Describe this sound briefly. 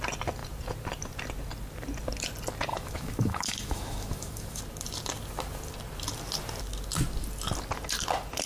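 Close-miked chewing and biting of crispy fried chicken and rice, with many sharp crunching clicks.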